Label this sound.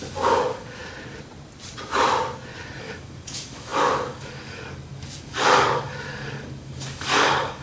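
breathing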